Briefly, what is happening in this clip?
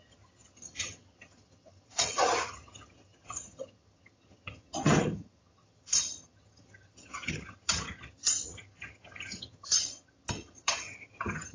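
Metal spoon and slotted skimmer clinking and scraping against a frying pan as cabbage and potatoes are stirred and tossed, in about a dozen scattered knocks at irregular intervals.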